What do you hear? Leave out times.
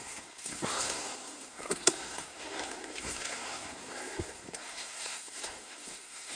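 Pushing on foot through dense spruce undergrowth and deadfall: branches brushing and scraping against clothing and gear, with frequent sharp snaps and cracks of dry twigs and footsteps on brush.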